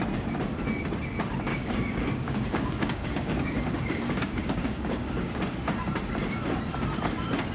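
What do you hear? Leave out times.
Passing train of loaded flatcars: a steady rumble of steel wheels rolling over the rails with a clickety-clack.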